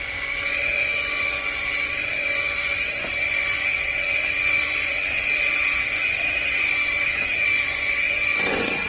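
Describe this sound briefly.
Electric mixer running steadily with a high motor whine, whisking a cream cheese pie filling until smooth, with occasional soft knocks.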